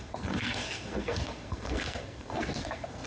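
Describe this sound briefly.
Footsteps in flip-flops on a wooden floor: a series of soft slaps and scuffs at an uneven walking pace.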